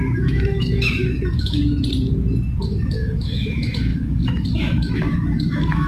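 Birds chirping and calling in many short, overlapping calls, the loudest about half a second in, over a steady low rumble.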